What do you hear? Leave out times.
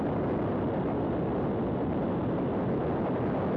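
Motorcycle riding at steady road speed: heavy wind rush buffeting a handlebar-mounted camera's microphone, mixed with the BMW R1150R's boxer-twin engine running steadily underneath.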